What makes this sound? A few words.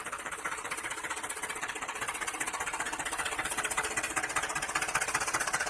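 tractor engine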